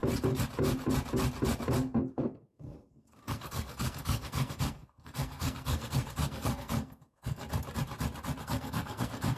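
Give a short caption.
Fresh tomatoes grated by hand on a metal box grater.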